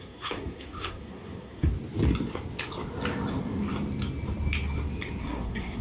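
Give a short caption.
Chewing a mouthful of crisp raw apple.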